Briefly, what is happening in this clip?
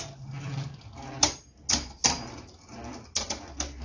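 Two Beyblade Burst spinning tops, Wizard Fafnir and Solar Sphinx, clashing in a plastic stadium: a rapid, irregular run of sharp plastic clicks as they strike each other, over the low whir of the tops spinning on the stadium floor.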